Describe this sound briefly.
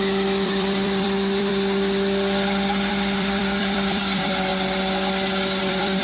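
Tractor-driven grinder mixer running steadily while loose hay is fed into its hammer mill, a constant machine hum.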